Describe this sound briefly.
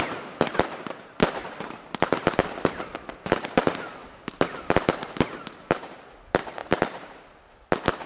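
Category 2 consumer firework pots (Lesli Royal Class Golden Kicks and Royal Redhead) going off one after another.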